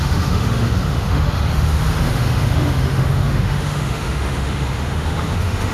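A motor vehicle's engine running steadily, a low hum under street noise.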